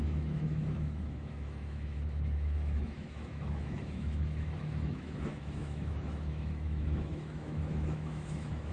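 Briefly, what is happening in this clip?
A motorboat's engine runs under way with a steady low hum.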